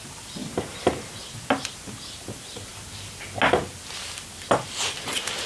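Small clicks and taps of wires, a soldering iron and a solder spool being handled on a workbench, with two louder knocks, one about three and a half seconds in and another near five seconds.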